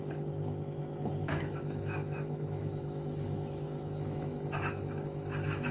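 Chunks of fresh coconut dropped by hand into a stainless-steel mixer-grinder jar: one sharp clack about one and a half seconds in, then a few soft taps and rattles near the end, over a steady low hum.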